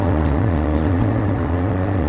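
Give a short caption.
Honda Forza 300 scooter's single-cylinder engine running at steady cruising revs, an even drone through an aftermarket exhaust freshly repacked with fiberglass wool.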